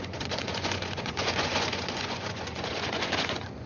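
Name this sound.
spinach leaves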